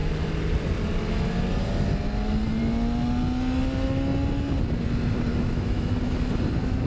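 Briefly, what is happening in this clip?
2024 BMW S1000RR's inline-four engine accelerating hard under the rider.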